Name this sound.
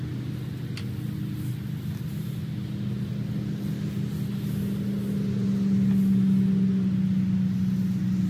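engine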